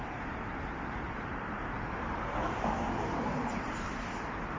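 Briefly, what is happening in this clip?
City street traffic: a steady hum of road noise from passing cars, with a few cars swelling louder as they go by.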